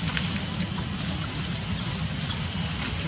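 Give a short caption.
Steady high-pitched insect chorus, an unbroken shrill drone, over a low rumble, with a few faint clicks scattered through it.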